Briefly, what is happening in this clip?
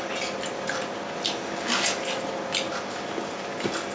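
People eating watermelon slices.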